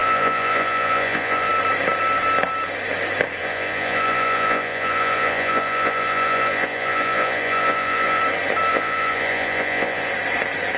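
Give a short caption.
Morse code (CW) heard through a World War II German EK shortwave receiver: a single keyed tone of dots and dashes over steady receiver hiss. It is another station answering the operator's call.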